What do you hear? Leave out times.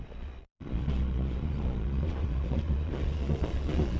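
Passenger train running through a junction, heard from the coach's open door: a steady heavy rumble with wheels clicking over rail joints and points.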